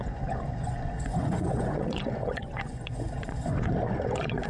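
Underwater bubbling and gurgling of a diver's exhaled air, over a low rumble, with a few short sharp clicks.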